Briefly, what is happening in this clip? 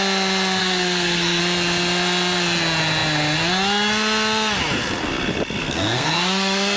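Stihl two-stroke chainsaw running at high revs, cutting lengthwise along a log, its pitch wavering slightly with the load.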